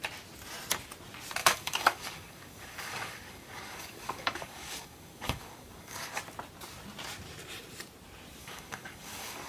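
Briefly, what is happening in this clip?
Large printed paper pages of a softcover photo-book proof being turned by hand: irregular paper rustling with sharp flicks as each sheet flips over.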